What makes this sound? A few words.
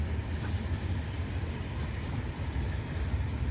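freight train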